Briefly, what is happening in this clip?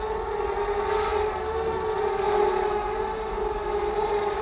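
Fairy Air 33 Camero mini quadcopter hovering.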